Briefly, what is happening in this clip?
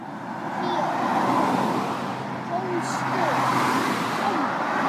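A car driving past on the road.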